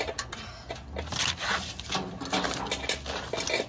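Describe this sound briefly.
Sheet-metal panels of a barbecue pit being handled and fitted together: a run of irregular light knocks and clanks.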